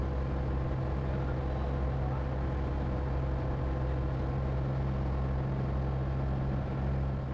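Outrigger fishing boat's engine running steadily while underway, a loud continuous drone heard on board.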